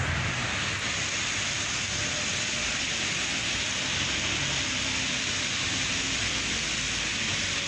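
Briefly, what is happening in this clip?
A steady, loud hiss, mostly high-pitched, of wind and wet snowfall on the phone's microphone outdoors.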